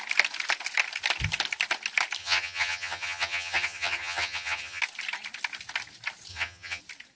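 Crowd applauding; the clapping thins out and dies away near the end. A brief low thump about one and a half seconds in.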